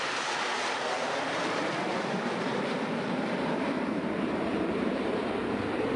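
Formation of Aermacchi MB-339 jet trainers, each with a single Rolls-Royce Viper turbojet, passing overhead: a loud, steady jet noise whose pitch falls gradually as the formation goes by and draws away.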